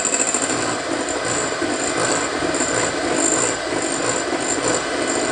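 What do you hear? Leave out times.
White electric hand mixer running, its beaters whisking cake batter in a glass bowl.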